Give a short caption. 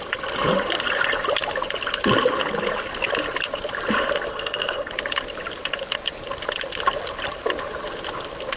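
Underwater sound picked up by a submerged camera: faint gurgling and sloshing water with many scattered sharp clicks and crackles.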